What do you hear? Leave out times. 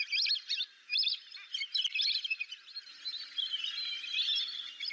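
Lesser whistling ducks calling: a flock's high, shrill whistled notes, many short calls repeated rapidly and overlapping.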